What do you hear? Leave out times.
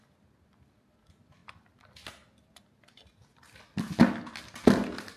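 Plastic anti-static bags rustling and being slit open with a utility knife.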